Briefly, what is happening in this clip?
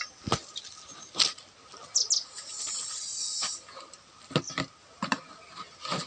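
Scattered taps, knocks and scrapes of a stick on dry soil and plants as a snake is steered toward a plastic bottle.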